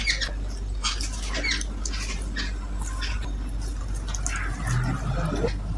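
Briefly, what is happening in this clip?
Fingers squishing and mixing rice with dal on a banana leaf: a steady run of small wet clicks and squelches.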